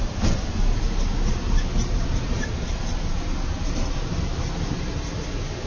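A marker writing on a dark board, squeaking briefly and sharply on the strokes: about six squeaks in the first four seconds, the first with a ringing tone, with faint scratching between them.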